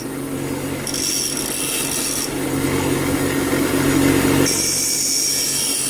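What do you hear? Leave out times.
Bench grinder running steadily while the tip of a steel bolt, held in locking pliers, is pressed against the wheel to grind it to a cone.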